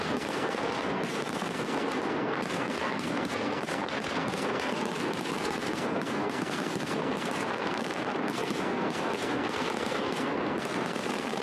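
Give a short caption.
Professional aerial fireworks display firing a dense, continuous barrage: many rapid bangs and crackling bursts overlapping without a break.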